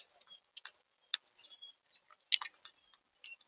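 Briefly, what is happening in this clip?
Monk parakeets feeding at a tray feeder of mixed seed: irregular sharp clicks and cracks of beaks husking seeds and knocking on the tray, with a few faint high chirps.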